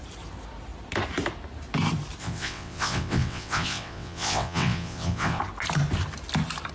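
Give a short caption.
Clear slime mixed with foil pieces and glitter being pressed and kneaded by hand, making dense wet clicks and pops.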